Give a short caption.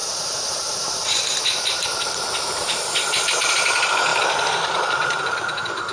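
16mm-scale live-steam model locomotive running past with its train: a steady hiss of steam with rapid ticking.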